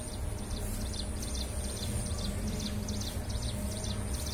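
An animal chirping in a quick regular series, about four short high chirps a second, over a low steady rumble.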